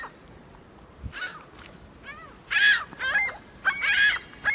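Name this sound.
gull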